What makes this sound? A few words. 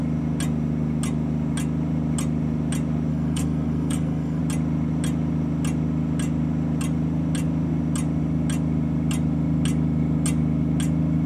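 ticking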